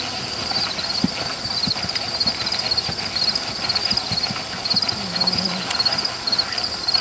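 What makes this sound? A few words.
horse hooves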